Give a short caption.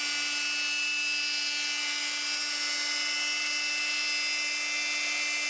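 Electric oscillating multi-tool with a round fine-toothed blade running at high speed while cutting a thin fiberglass sheet, a steady high buzz.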